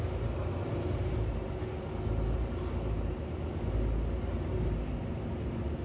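City bus on the move, heard from inside the passenger cabin: a steady low rumble of engine and road noise with a faint steady hum above it.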